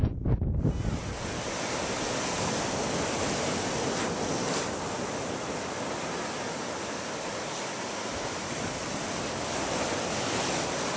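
Wind buffeting the microphone for about a second, then the steady wash of surf breaking in the shallows.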